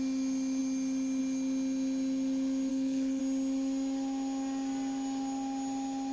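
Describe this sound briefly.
Table-mounted router running steadily at full speed as tulipwood boards are fed along the fence past the bit, cutting grooves.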